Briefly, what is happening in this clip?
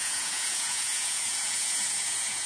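Oxy-fuel cutting torch hissing steadily as its flame cuts through a steel excavator track link.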